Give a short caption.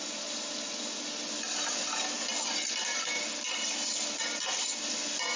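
Chopped garlic, onion and carrot sizzling in hot oil in a stainless steel pot.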